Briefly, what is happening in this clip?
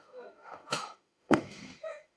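Metal clasps of a suitcase-style watercolour paint case being snapped open: three sharp clicks.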